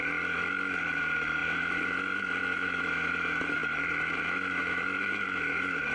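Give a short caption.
Engine of an off-road trail vehicle running under load, its pitch rising and falling again and again as the throttle is worked over the trail, with a steady high whine over it.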